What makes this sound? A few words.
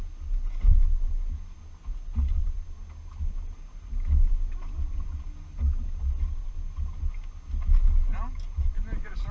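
wind and waves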